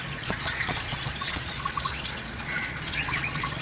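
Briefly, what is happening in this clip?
Countryside ambience over open fields: a steady high-pitched drone with many scattered bird chirps and a faint low hum beneath.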